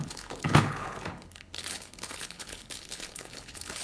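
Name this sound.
plastic wrapper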